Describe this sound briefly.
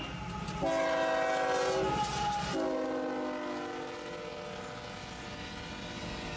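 Freight locomotive's multi-note air horn sounding long blasts broken by short gaps.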